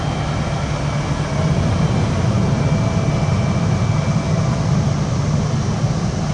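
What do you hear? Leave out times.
Fire trucks' diesel engines running as the trucks move slowly along the street.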